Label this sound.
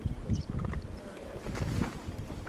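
wind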